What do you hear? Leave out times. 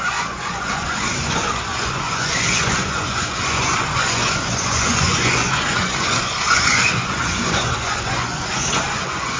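Two 1/32 RevoSlot slot cars, a Toyota Supra and a Ferrari F40, lapping a Ninco plastic track: their small electric motors whine, rising and falling in pitch as they speed up on the straights and slow for the corners, over a steady rumble of the cars running in the slot.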